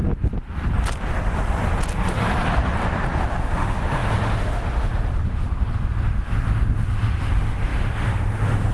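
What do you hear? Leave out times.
Wind rumbling on a bike-mounted camera's microphone while cycling beside a road.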